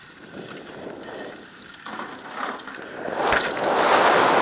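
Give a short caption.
Wind rushing over the camera microphone and a mountain bike's tyres rolling fast over a dirt trail, with occasional sharp clatters from bumps.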